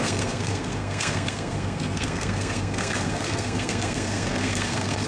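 Steady low electrical hum from the church sound system, with a short sound right at the start and a couple of faint clicks.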